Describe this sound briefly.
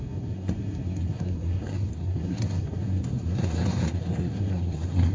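Car driving slowly, heard from inside the cabin: a steady low engine and road rumble.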